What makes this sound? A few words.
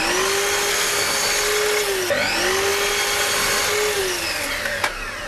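mitre saw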